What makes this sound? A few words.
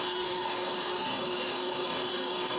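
electrical hum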